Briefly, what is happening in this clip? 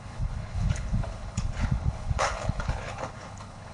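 A person eating and chewing with mouth closed: low rumbling chewing noise with a scatter of sharp clicks and crunches.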